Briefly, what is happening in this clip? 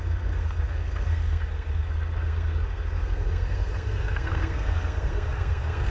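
Off-road vehicle engine running at low cruising speed under a heavy, steady low rumble of wind and road on the microphone.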